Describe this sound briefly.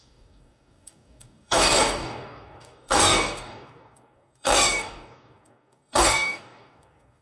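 Smith & Wesson J-frame snub-nose revolver firing.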